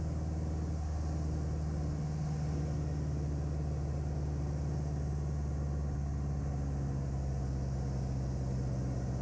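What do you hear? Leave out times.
Single-engine piston engine and propeller of a Van's RV light aircraft, heard from inside the cockpit on final approach and touchdown. It drones steadily at reduced power, and its note shifts a few times.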